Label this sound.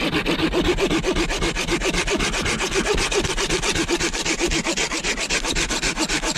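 hand saw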